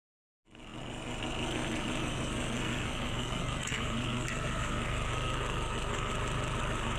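Fisher 34 MKII's inboard marine diesel engine idling loudly and steadily, fading in about a second in.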